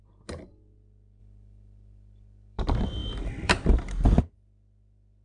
Sound effects > Objects / House appliances
FOODMisc 32bF Nespresso Espresso Machine
Recording of making coffee with a Nespresso coffee maker from start to finish on a Zoom H4n Stereo